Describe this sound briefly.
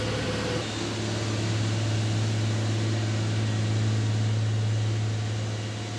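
Road traffic passing below.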